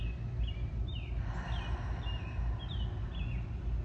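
Small birds chirping, a string of short, quick chirps that each drop in pitch. Through the middle comes a slow, soft in-breath through the nose. A steady low outdoor rumble sits beneath.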